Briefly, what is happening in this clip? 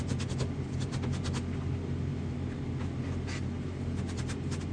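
Steady low hum of a kitchen appliance's motor, with many scattered clicks and scrapes of utensils over it.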